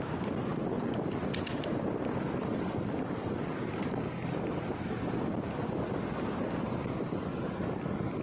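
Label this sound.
wind noise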